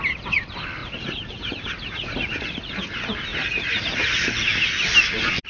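A brood of ducklings peeping together: many short, falling peeps overlapping into a dense chorus that grows fuller in the second half and breaks off for an instant near the end.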